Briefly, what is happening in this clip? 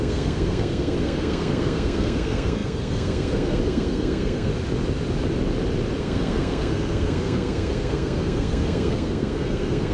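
Wind rushing over the camera's microphone in wingsuit flight: a low, steady rush with no break.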